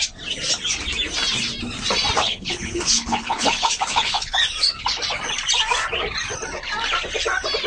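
Caged birds in an aviary, cockatiels among them, chirping and whistling throughout. From about two and a half seconds in, a chicken clucks in a rapid run.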